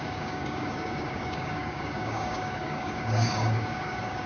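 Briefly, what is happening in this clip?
Mikron WF 31 C tool milling machine running with a steady whine over a mechanical drone.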